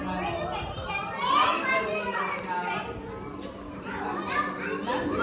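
A group of children's voices chattering and calling out together, mixed with some adult speech.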